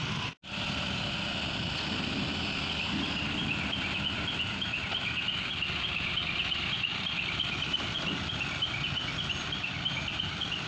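Engines of mobile cranes and road vehicles running steadily, with a repeated high chirping through the second half. The sound cuts out briefly about half a second in.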